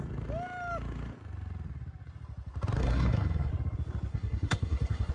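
Motorcycle engine running with an even, rapid low throb that grows louder about two and a half seconds in.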